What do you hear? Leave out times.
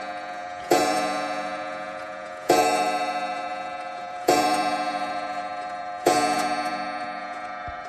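Kassel 31-day wall clock striking the hour on its coiled gong.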